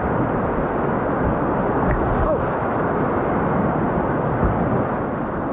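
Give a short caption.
Whitewater rapids rushing steadily: a loud, even rush of churning river water.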